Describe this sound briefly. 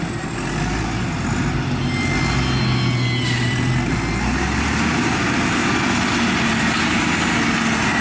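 Wheel loader's diesel engine working under load, its pitch rising and falling as it pushes soil and lifts a full bucket, with a few sharp clanks.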